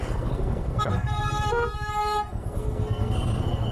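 A vehicle horn honks for about a second and a half, a second horn note joining near its end. Under it the motorcycle's engine idles with a steady low pulsing.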